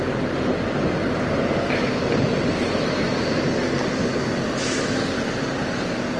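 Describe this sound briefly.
Steady rumble and hiss of idling diesel semi trucks.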